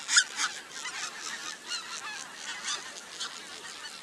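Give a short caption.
A flock of geese honking overhead, many overlapping calls.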